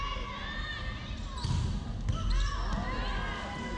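Echoing gym sounds of a volleyball rally: players calling out and shoes squeaking on the court, with a couple of dull thuds of the ball around the middle.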